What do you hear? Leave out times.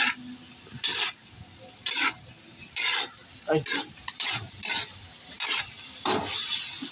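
Pieces of meat sizzling in a hot wok while a metal ladle stirs them.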